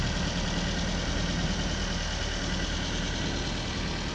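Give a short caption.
Sailboat's inboard engine running steadily under way: a low, even hum beneath a steady hiss.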